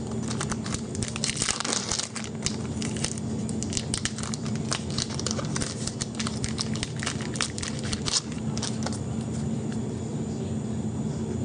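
Foil wrapper of a trading card pack being torn open and crinkled by hand: a dense run of crackles that thins out after about nine seconds.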